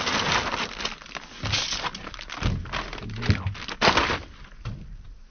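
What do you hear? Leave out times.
Irregular knocks, thunks and rustling of gear being handled close by, consistent with a trail camera being opened and fiddled with.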